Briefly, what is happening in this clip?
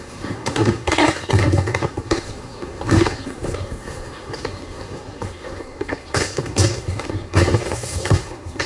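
Irregular clicks, taps and scrapes of hands and small parts being handled inside the wooden cabinet of an old electrical unit during a teardown.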